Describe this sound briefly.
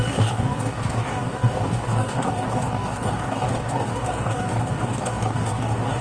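Chicken in coconut milk boiling hard in a wide aluminium wok, over a steady low hum like a motor or engine running, with a few light clicks.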